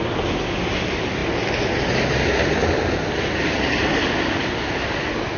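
Steady hiss of a rain-soaked street, rain and tyres on wet road, swelling through the middle and easing near the end.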